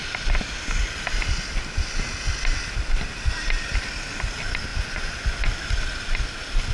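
Wind rumbling on the microphone, with short sharp ticks about once a second from footsteps on dry leaf litter and twigs.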